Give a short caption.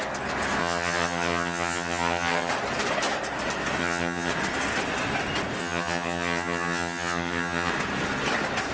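Automatic turf harvester running: a steady engine drone under the continuous clatter of its chain conveyors and stacking mechanism as cut turf slabs are carried through.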